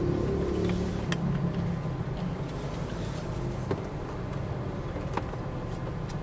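Steady low rumble of a moving car heard from inside the cabin, with a few faint clicks.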